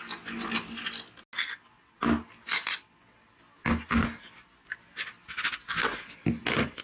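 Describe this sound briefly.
Irregular metal clicks, taps and scrapes of hand tools on the parts of a disassembled old Siemens angle grinder: a pointed tool scraping a part and a screwdriver working the screws of the bearing plate in the metal housing. The sounds come in short clusters with brief pauses.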